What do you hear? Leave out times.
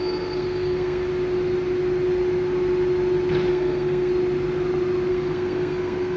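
Four-spindle CNC nesting machine running with a steady mechanical hum.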